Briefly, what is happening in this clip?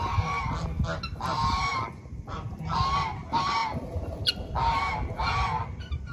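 Domestic geese honking repeatedly.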